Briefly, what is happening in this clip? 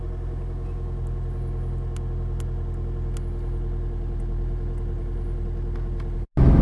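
Fiat car engine idling steadily, heard from inside the cabin, with a few faint clicks.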